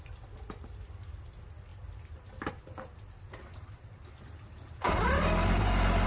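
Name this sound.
outboard motor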